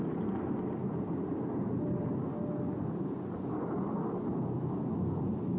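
A steady, dense low rumble with no distinct events, loud throughout.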